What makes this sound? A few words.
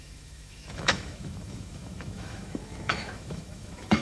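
knock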